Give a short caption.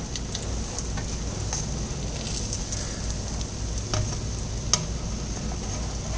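Pancake batter sizzling in a hot nonstick frying pan, a steady high hiss.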